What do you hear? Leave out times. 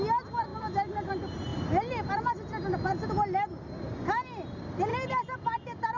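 A woman speaking loudly in Telugu without a break, over a steady low rumble of street traffic.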